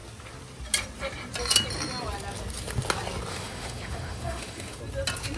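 Metal utensil stirring and clanking against a steel pot of crayfish cooking over charcoal, with sharp clinks about a half, one and a half, two and a half and four and a half seconds in.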